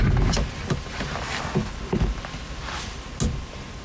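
Handling noise as a person moves close to the microphone and picks up a smartphone: a low rumble at the start, then scattered light taps and clicks, with one sharper click near the end.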